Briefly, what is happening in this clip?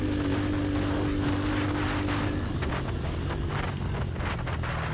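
Honda CRF110 pit bike's single-cylinder four-stroke engine running hard at steady high revs.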